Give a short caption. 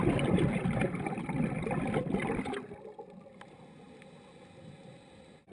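Scuba diver's exhaled bubbles from the open-circuit regulator, heard up close underwater.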